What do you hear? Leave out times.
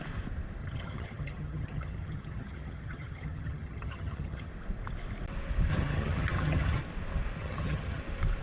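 Wind buffeting the microphone over the water noise of a packraft being paddled on a river, with the double-bladed paddle dipping and splashing.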